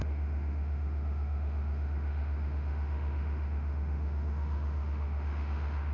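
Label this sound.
train horn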